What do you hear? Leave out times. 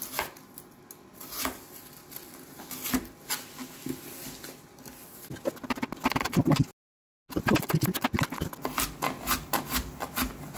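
Chef's knife cutting garlic cloves on a plastic cutting board.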